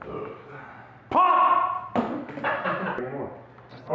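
A person's loud shout about a second in, starting with an upward slide and held briefly, then indistinct voices.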